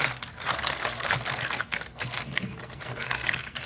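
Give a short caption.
Parchment paper crinkling and rustling in irregular bursts as a silicone spatula spreads a very thick batter in a lined square metal pan, with short pauses between strokes.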